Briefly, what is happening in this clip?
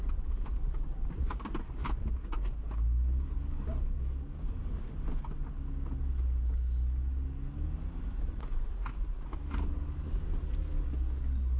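Stock Jeep Wrangler Rubicon driving slowly over an uneven off-road trail, heard from inside the cabin: a low engine drone whose pitch rises and falls with the throttle, with scattered sharp knocks and rattles as the vehicle jolts over rock.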